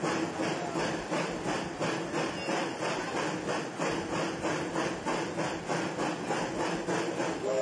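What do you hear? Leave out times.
Narrow-gauge steam locomotive working ahead under steam.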